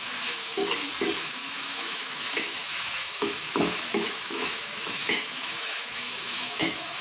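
Ground soya chunk paste sizzling in a little oil in a kadai, with a steady hiss, while a metal spatula stirs it and scrapes against the pan in short strokes every second or so.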